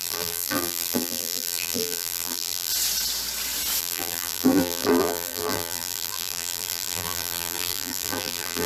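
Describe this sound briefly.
Hot oil sizzling in a wok, a steady hiss, with several knocks and scrapes of utensils against the pan.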